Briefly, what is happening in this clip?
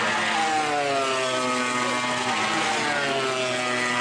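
Several MotoGP racing motorcycles' 1000 cc four-cylinder engines running at high revs, their overlapping pitches climbing and dropping as the bikes accelerate, change gear and brake.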